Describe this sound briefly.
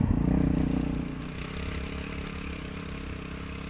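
Honda CRF450L's single-cylinder four-stroke engine running under load.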